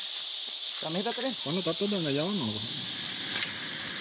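Steady high-pitched hiss of an insect chorus, with people talking briefly from about a second in.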